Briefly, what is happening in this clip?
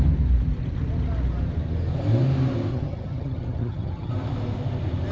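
Classic and vintage car engines running and being revved as the cars drive off one after another.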